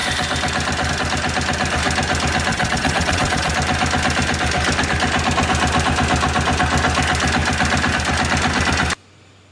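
Kawasaki Bayou 400 ATV's single-cylinder four-stroke engine running steadily with the oil filter removed, its oil pump delivering no oil to the filter housing. The engine sound cuts off suddenly near the end.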